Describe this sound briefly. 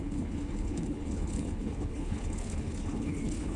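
Passenger train coach running along the track at speed, heard from inside the carriage: a steady low rumble of wheels on rails, with irregular clicks and rattles scattered through it.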